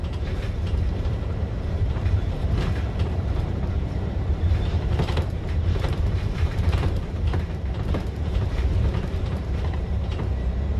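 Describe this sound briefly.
Scania single-deck bus's diesel engine running hard under way, heard from inside the saloon, with frequent body and fitting rattles and knocks.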